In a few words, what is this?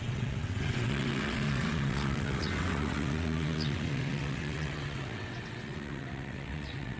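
road traffic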